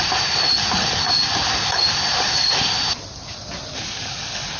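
An insect keeps up a high, pulsing trill, about two pulses a second, over a steady hiss, with a few sharp clicks. About three seconds in, the trill and hiss cut off suddenly, leaving a fainter, duller hiss.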